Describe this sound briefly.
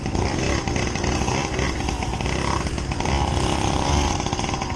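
Motorcycle engines running, heard from the camera rider's own bike, with the engine note rising and falling as the throttle changes; a small Mobylette moped engine runs alongside.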